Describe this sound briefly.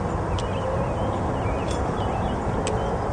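Hand snips cutting through metal fence wire at ground level.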